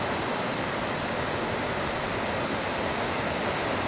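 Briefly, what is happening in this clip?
Ocean surf breaking and washing, a steady, even rush of water noise.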